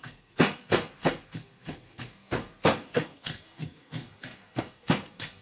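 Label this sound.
mortar and pestle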